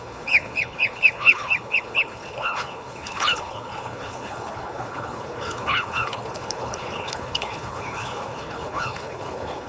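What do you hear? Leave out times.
Birds calling.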